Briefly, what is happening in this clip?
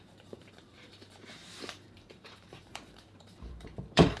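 Soft rustling and ticking of small paper slips being folded by hand.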